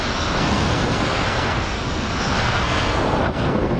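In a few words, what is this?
wind noise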